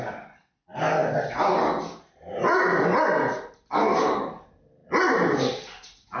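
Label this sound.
dog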